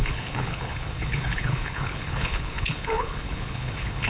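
A domestic cat gives one short, quiet meow about three seconds in, over faint scattered ticks and taps.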